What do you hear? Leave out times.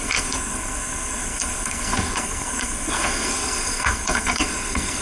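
Scattered small plastic clicks and taps as a retaining clip is worked around the water-supply hose connection on a bidet toilet seat's inlet fitting.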